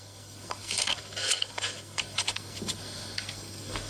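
A Doberman puppy's claws scratching and clicking as she paws at the bed: irregular sharp clicks and short scratches, thickest in the first half and thinning out after.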